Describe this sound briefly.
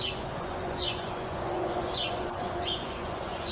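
Songbirds chirping.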